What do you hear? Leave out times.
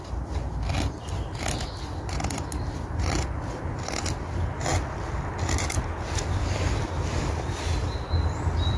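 Knife blade shaving thin curls off a stick of wood to make a feather stick for kindling.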